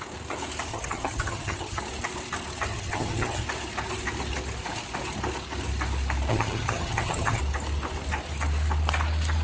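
Veneer splicer running: a steady low machine hum with rapid, evenly spaced ticking, several clicks a second. The hum grows louder about six seconds in and again near the end.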